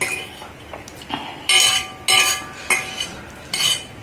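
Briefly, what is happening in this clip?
Metal fork clinking and scraping on a glass plate while twirling noodles.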